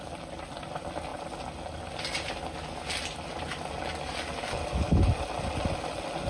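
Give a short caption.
Water boiling in a pot around a block of instant ramen noodles, with occasional knocks and rustling as the soup packet is added and the noodles are worked with chopsticks.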